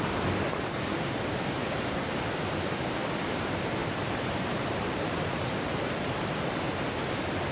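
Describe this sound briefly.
Rushing water of a rocky mountain stream cascading over boulders.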